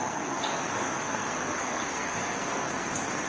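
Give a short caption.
Steady, high-pitched trilling of meadow insects, one unbroken buzz.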